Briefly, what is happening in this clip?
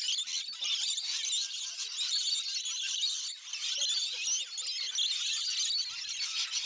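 A large flock of rainbow lorikeets screeching and chattering while feeding, a continuous, dense, high-pitched din of many overlapping calls.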